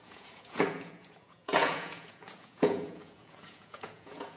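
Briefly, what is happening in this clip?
A handful of sharp knocks and rattles from small cardboard boxes of LED fog lamps and a folding knife being handled on a tabletop.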